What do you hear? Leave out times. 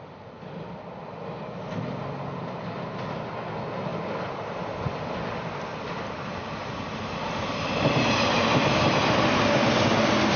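A 485-series electric train passing close by, with the running noise of its wheels on the rails.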